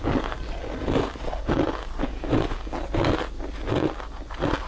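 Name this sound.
ice chewing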